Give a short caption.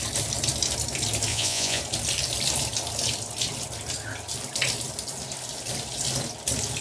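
Bathtub tap running steadily, the stream splashing onto and through the plastic mesh of an air-conditioner filter as it is rinsed.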